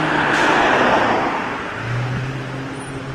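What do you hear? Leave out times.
A vehicle passing close by on the road.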